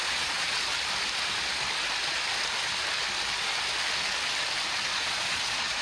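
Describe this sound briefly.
Spring water from a small river source spilling over a rock lip into a little cascade, an unbroken, even rush of splashing water.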